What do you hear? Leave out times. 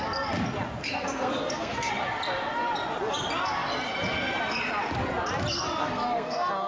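Basketball game sounds in a large gym: a ball dribbled on the hardwood court and spectators talking and shouting.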